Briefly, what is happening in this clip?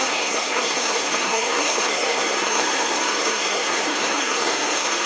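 Built-in electric air pump of an EZ Bed self-inflating air bed running steadily as it inflates the mattress.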